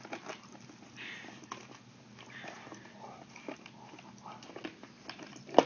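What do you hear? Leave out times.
Dogs gnawing on a large chew bone, teeth scraping and clicking on it at an irregular pace.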